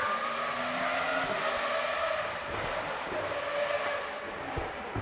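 Rally car engine running hard at high revs, its pitch rising and falling, fading somewhat near the end.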